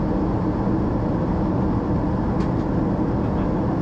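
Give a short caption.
Steady cabin noise of a Boeing 777-200ER in descent: engine drone and rushing air heard inside the cabin from a window seat beside the engine, even throughout.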